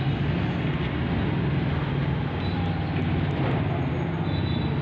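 Steady low hum of a nearby running vehicle engine over street traffic noise, with a short rustle or knock about three and a half seconds in.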